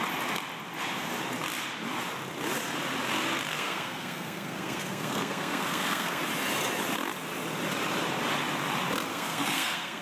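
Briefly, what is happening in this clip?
Dirt bike engines revving and running loudly and continuously, rising and falling as the bikes lap the track.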